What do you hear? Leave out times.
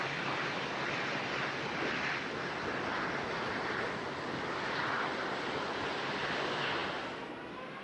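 Boeing 787-9 jet engines.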